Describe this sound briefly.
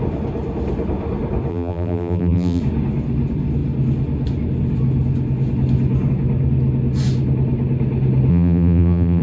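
Intercity train running along the track, heard from on board: a steady low drone and rumble, with a few faint clicks.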